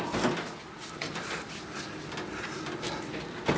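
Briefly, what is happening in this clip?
Small cheap-wheeled dolly carrying a heavy air-conditioner condenser, rolling over concrete: a steady rumble from the wheels, broken by several knocks and clunks.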